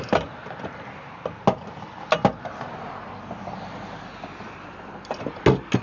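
Irregular sharp metal clanks and knocks, a few at a time, as steel parts of a tow truck's boom cylinder mount are handled and fitted back together, over a steady background noise.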